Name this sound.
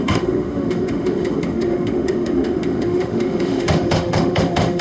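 hammer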